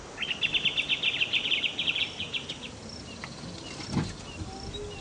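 A rapid pulsed trill from a wild bird or insect lasts about two and a half seconds, at roughly ten pulses a second. It is followed by faint short chirps and a single knock near the end.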